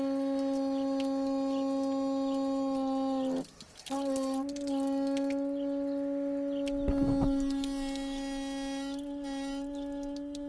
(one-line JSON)
{"title": "Chef Lieu, Aillon-le-Jeune, France - Robinet", "date": "2015-07-07 18:00:00", "description": "Jour de canicule à Aillon-le-jeune le goudron de la route est fondu. Bruits de robinet du bassin public.", "latitude": "45.62", "longitude": "6.08", "altitude": "898", "timezone": "Europe/Paris"}